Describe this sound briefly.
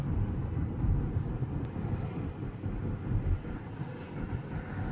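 Road and engine noise of a car driving along a town road, heard from the moving car itself as a steady low rumble.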